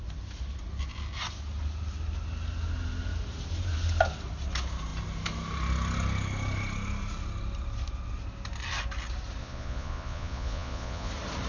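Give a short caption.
Rustling and a series of sharp knocks as a large knife hacks into the stalk of an elephant foot yam plant, over a steady low rumble.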